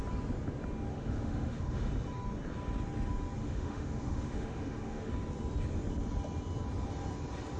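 Wind buffeting the microphone in a steady, uneven low rumble, with a faint steady high whine underneath.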